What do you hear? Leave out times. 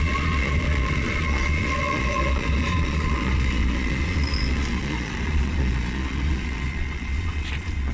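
Class 802 bi-mode passenger train arriving and slowing past at close range: a steady rumble of wheels and bogies with a high, steady squeal.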